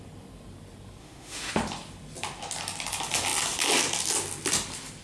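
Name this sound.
plastic film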